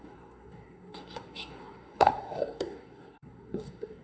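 A few light clicks and knocks of kitchen utensils being handled, then a short voice sound with a falling pitch about two seconds in.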